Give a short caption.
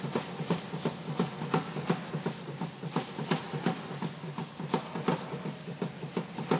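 Live ensemble of hand drums playing a fast, driving, steady rhythm for the dancers.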